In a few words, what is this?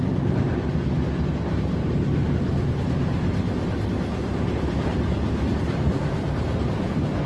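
train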